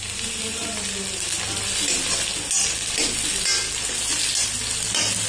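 Chopped onion and green chillies sizzling in hot oil in a steel kadhai, stirred with a steel spatula that scrapes and clinks against the pan several times.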